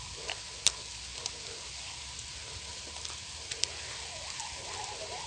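Near quiet, broken by a few short sharp clicks, the loudest about half a second in, over a faint steady high tone.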